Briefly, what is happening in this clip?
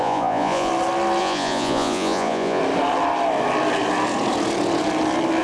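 Several sprint cars' V8 engines racing around a dirt oval, running at full throttle, with several engine notes overlapping and rising and falling in pitch as the cars pass and go through the turns.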